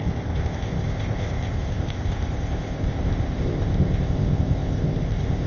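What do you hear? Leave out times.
Thunderstorm wind and rain making a steady low rumble on the microphone, with a few sharp ticks of raindrops hitting the camera.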